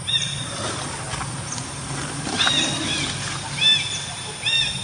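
Baby macaque giving about five short, faint, high squeaks, each rising then falling in pitch.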